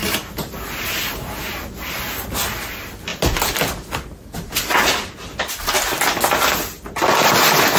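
Paper flour packets being handled in a plastic basket: faint rustling, a soft knock about three and a half seconds in, then louder paper crinkling near the end.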